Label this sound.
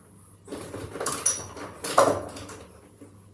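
handling noise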